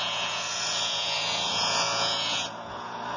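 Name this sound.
grinder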